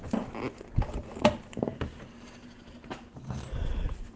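Scattered light clicks and knocks of handling on a workbench as a heat gun is plugged in and set in place, the sharpest knock about one and a half seconds in; the heat gun is not yet running.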